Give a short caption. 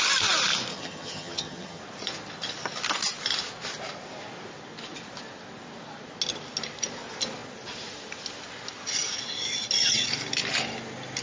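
Thin metal cans being handled and fitted together on a stone countertop: scattered small clicks, taps and tinny knocks.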